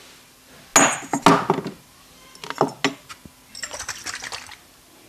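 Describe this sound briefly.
A series of sharp knocks and clinks at irregular intervals.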